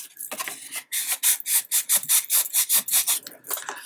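Fingers rubbing firmly back and forth over cardstock, creasing it down over the inner edge of a card frame. Heard as a quick, rhythmic run of short scratchy rubbing strokes, strongest from about a second in.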